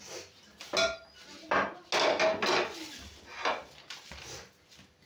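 Metal cookware clanking as a cooked pot is moved off a gas burner and a flat iron tawa griddle is set down on it: a series of sharp clanks with brief metallic ringing, loudest about one and a half to two and a half seconds in.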